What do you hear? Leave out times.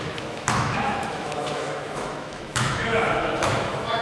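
Indoor basketball game: the ball bouncing on the hard court in repeated sharp knocks, with players calling out to each other. Everything echoes in a large sports hall.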